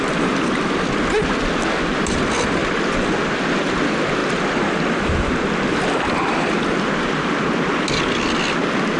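Steady rush of a creek running high after rain, with a few faint clicks and knocks.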